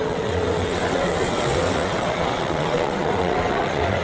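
Large-scale garden model train, a diesel-outline locomotive pulling freight cars, rolling past close by on a curved track with a steady running noise.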